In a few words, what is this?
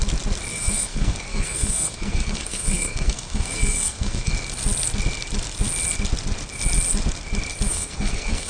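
insect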